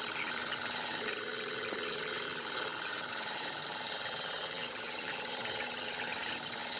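Miniature model engine and water pump set running, a steady fast mechanical rattle and whir.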